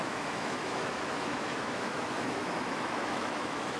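Six-litre Caterpillar 3056E diesel engine of a Caterpillar M322C wheeled excavator running steadily with an even, unchanging noise.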